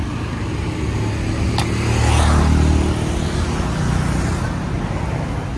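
Road traffic running steadily, with a vehicle passing close by near the middle, its low rumble swelling and fading. A single sharp click sounds about one and a half seconds in.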